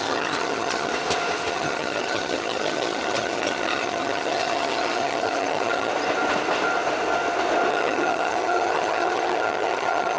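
JR 415-series electric multiple unit pulling away from a station along the track. Its wheels click over rail joints at irregular intervals above a steady hum.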